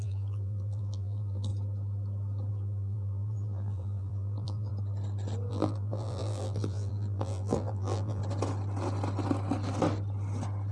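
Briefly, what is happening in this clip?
A knife blade scraping and cutting through the packing tape on a cardboard box.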